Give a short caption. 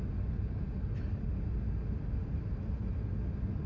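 Steady low cabin rumble of an Airbus A380 descending on approach, engine and airflow noise heard inside the cabin beside the wing. A few faint clicks and a brief squeak sit over it.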